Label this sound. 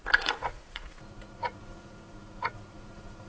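clock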